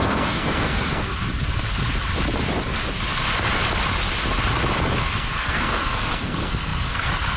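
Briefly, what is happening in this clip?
Wind buffeting the microphone while skiing downhill at speed, with the hiss and scrape of Armada Declivity 92 Ti skis running and carving on snow.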